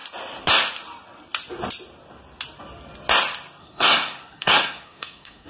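Toy cap-gun revolver firing ring caps: about five loud, sharp cracks at uneven intervals, with fainter clicks between the shots.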